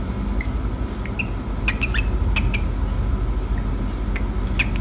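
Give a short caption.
Cockatiel hen giving short, quiet chirps at irregular intervals, her soliciting mating call.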